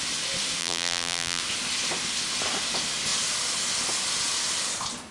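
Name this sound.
hiss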